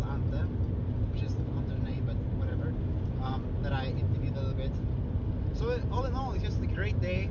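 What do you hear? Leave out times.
Steady low drone of a Volkswagen car driving along the road, heard from inside the cabin: engine and tyre noise that holds even throughout.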